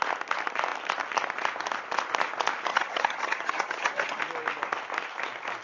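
A group of people applauding: many hands clapping steadily and unevenly.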